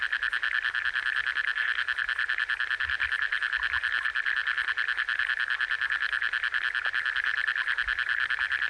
Lake Luknas, Lithuania, underwater activity
there is no footbridge from the last year visit, but there are a lot of underwater activities
Vyžuonos, Lithuania, 25 July